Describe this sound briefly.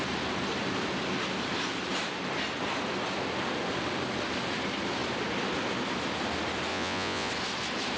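Freight train tank cars rolling past close by: a steady, loud noise of steel wheels running on the rails.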